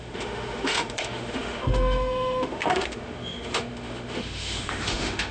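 Kodak photo kiosk printer running as it prints a sheet: a steady mechanical hum broken by several sharp clicks, with a held tone about one and a half seconds in.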